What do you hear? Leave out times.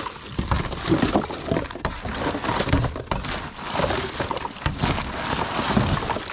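Rubbish being rummaged through by hand and with a grabber tool: plastic bags and wrappers rustling and crinkling, with irregular knocks and clinks of bottles and cans being shifted.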